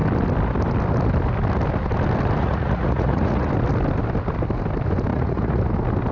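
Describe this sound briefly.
A 2006 Mini Cooper S being driven: steady engine and road noise with scattered light ticks.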